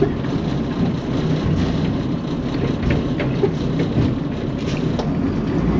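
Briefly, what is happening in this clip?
Automated side-loader garbage truck's engine and hydraulic arm running steadily as the arm grabs a wheeled trash cart, lifts it to tip it into the hopper and lowers it again, with several knocks and clunks from the cart and the arm.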